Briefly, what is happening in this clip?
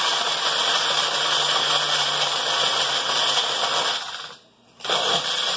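Magic Bullet personal blender crushing ice cubes into a shake.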